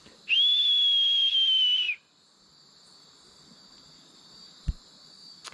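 A person whistling an imitation of a lesser sooty owl's call: one long, nearly level whistle, falling slightly and lasting about a second and a half. It is followed by faint night background and a short thump about five seconds in.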